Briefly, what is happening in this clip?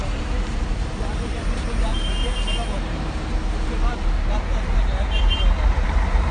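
Outdoor roadside din: many people talking at once over a steady low rumble of traffic and bus engines, with short vehicle horn toots.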